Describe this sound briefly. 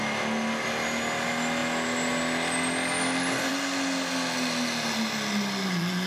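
Turbocharged diesel pickup pulling a weight sled at full throttle, its engine held at high rpm under load with a high turbo whistle.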